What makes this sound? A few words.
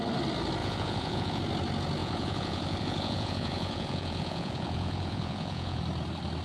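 tractor engine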